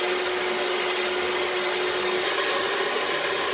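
Electric hand mixer running steadily on a constant motor whine, its beaters churning mashed sweet potato into a wet, frothy mixture in a glass bowl.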